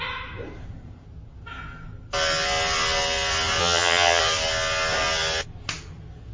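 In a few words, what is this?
hair clipper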